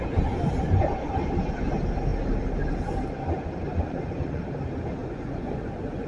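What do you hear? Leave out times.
Nagoya Municipal Subway N3000 series six-car train pulling into the station right beside the platform edge, its wheels and running gear rumbling and rattling steadily. The noise slowly fades as the train slows for its stop.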